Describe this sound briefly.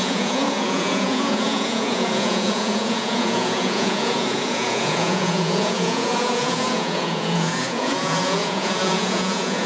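Several large-scale (1/5) radio-controlled off-road trucks racing, their small Zenoah two-stroke petrol engines buzzing and revving up and down over one another at once.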